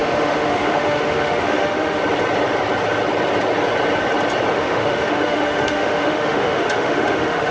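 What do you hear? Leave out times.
M35A2 two-and-a-half-ton army truck driving at a steady speed, heard from inside the cab: its LDT-465 multifuel turbo-diesel engine and drivetrain make a loud, steady running noise with several whining tones over it.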